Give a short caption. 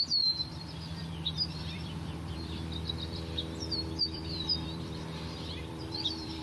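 A songbird chirping over and over.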